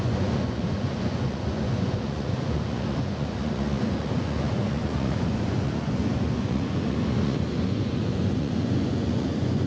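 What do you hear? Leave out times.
Steady cabin drone of a small propeller aircraft in cruise: engine and propeller noise with a constant low hum.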